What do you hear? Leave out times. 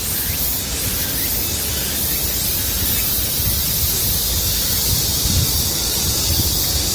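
A steady, high-pitched chorus of insects fills the forest without a break. Underneath it runs an uneven low rumble.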